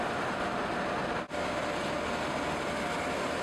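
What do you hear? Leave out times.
Cars idling at low level.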